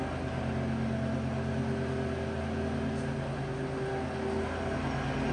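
Lawn mower engine running steadily, a continuous low drone.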